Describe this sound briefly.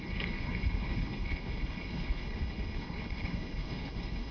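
Steady low wind rumble on the microphone and water moving against a small boat's hull.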